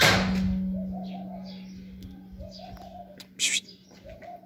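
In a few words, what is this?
pigeon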